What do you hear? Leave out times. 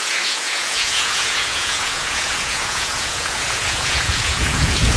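Steady rain falling.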